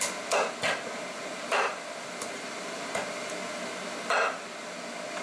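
Chinese cleaver chopping through a cooked chicken into a wooden chopping board: several sharp chops at uneven intervals, two of them louder than the rest, over a steady background hum.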